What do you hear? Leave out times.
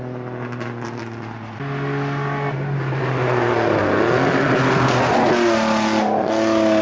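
Ford Sierra XR4x4 hill-climb race car at full throttle, its engine revving high and climbing in pitch, dropping back at each upshift and rising again.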